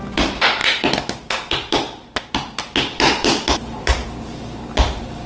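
Hands working a ball of bread dough on a floured tabletop, making quick, irregular sharp taps and slaps, about five a second. They stop about four seconds in, and there is one more a second later.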